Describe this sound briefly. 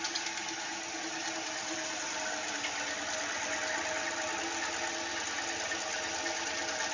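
Rose Mfg. 20-inch Rociprolap vibratory flat lap running steadily: an even motor hum under a continuous gritty hiss, with scattered small clicks as rock specimens in their retaining rings work across the pan in 500-grit slurry.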